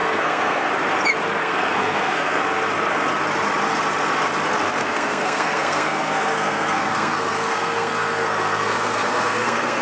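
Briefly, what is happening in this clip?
John Deere tractor engine running steadily under load, pulling a disc harrow through tilled soil.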